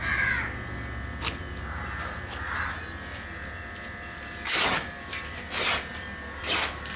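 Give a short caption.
Freshly woven cloth being torn by hand along the gap between two borders.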